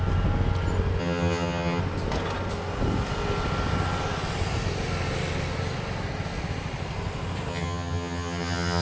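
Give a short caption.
Steady engine and road rumble of a moving vehicle, heard from on board.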